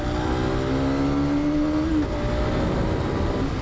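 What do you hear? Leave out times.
Aprilia RS 125's 125 cc four-stroke engine running under way, over a steady drone of wind and road noise.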